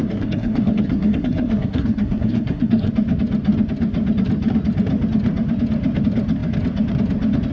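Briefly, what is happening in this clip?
7¼-inch gauge miniature steam locomotive running along the track, with a steady rumble.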